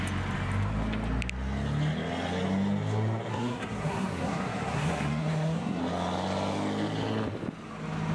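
2005 Dodge Ram 3500's 5.9-litre Cummins inline-six turbo diesel, heard from inside the cab, pulling away through the gears of a manual gearbox. The engine note climbs, falls at a shift about three and a half seconds in, climbs again and falls near the end. The turbo has its silencer ring removed.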